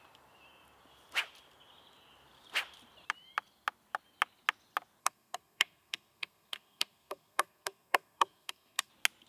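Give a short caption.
Whip being cracked.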